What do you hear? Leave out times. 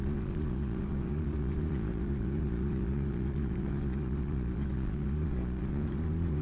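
Motorcycle engine running at a steady cruising speed, its pitch held constant, with wind rush over it.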